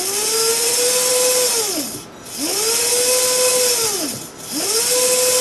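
A VEX DC motor, its speed set from a joystick through an Arduino, whining as it spins up, holds speed for about two seconds and winds back down, three times in a row. A hiss runs over each spell at speed.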